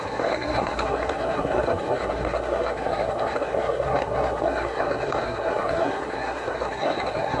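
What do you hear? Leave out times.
Garden-railway locomotive running along its track: a steady mechanical whir with a handful of sharp clicks.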